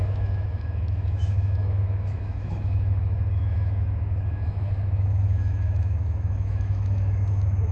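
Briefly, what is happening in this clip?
Diesel freight locomotive engine running with a steady low rumble.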